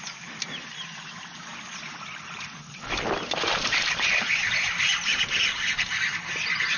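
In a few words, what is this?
wildlife chorus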